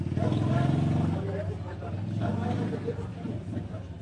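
A motor vehicle's engine running close by, loudest about a second in and fading away as it passes, with people talking in the street around it.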